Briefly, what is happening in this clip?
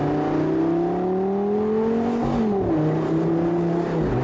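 Audi R8's V10 with a Quicksilver aftermarket exhaust, heard from inside the cabin, accelerating hard several times. The revs climb in rising sweeps and drop back sharply at each shift, settling between pulls.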